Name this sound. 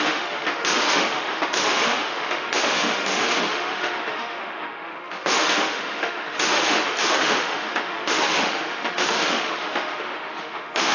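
fireworks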